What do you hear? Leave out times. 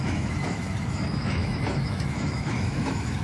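Diesel engine of a New Holland 4x4 tractor running steadily as it pulls a working baler.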